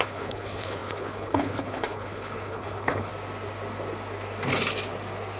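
Steady low hum of running aquarium filter equipment, with scattered small clicks and a brief rustling burst just before the end.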